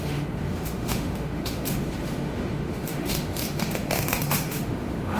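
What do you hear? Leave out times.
A filleting knife cuts a large olive flounder's fillet away from the bones, the blade ticking and crackling over the fin rays in irregular clicks.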